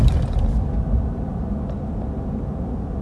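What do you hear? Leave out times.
Car driving, heard from inside the cabin: a steady low rumble of engine and tyres.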